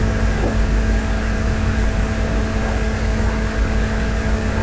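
Steady electrical hum with several held tones over a low rumble and a faint hiss: the recording's background noise, with nothing else happening.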